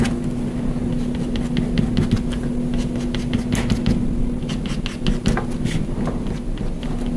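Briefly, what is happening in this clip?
Posca paint pen marking on paper: short scratchy strokes and small taps and clicks.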